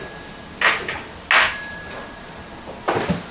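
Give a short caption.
Tableware clinking as cake is served at the table: three sharp clinks, two of them ringing on briefly.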